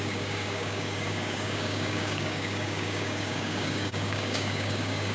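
Steady low hum with an even hiss, a constant kitchen appliance drone, with a faint tap or two about four seconds in.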